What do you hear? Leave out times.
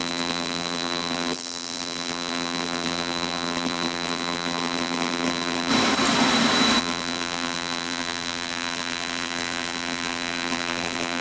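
Rubber-tyred automated metro trains running on an elevated guideway, over a steady hiss of traffic on the wet road below.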